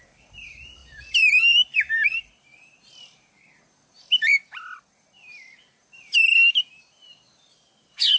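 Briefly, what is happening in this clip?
Black-breasted Oriental magpie-robin (kacer dada hitam) singing.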